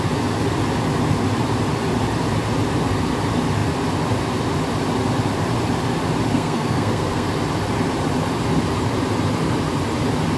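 Water pouring over a small weir into a fast-flowing river: a steady, even rush.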